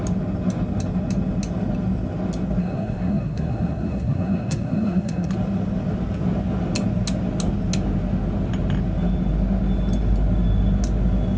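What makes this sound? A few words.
hammer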